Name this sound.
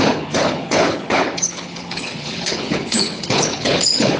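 hammer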